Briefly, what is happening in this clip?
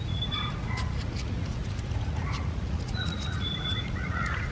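Northern cardinals singing.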